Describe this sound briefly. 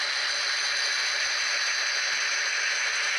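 HO-scale model train of four Chessie System diesel locomotives and loaded coal hoppers running past: a steady high whine over a rolling hiss.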